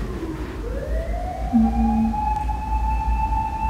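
A faint siren wailing: its pitch rises slowly about a second in, then holds a long steady high note.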